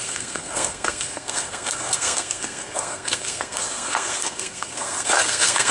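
Metal putty knife scraping and smearing two-part JB Weld epoxy around a paper plate while mixing it: soft scrapes and small ticks, with a sharper click about three and a half seconds in and another about a second later.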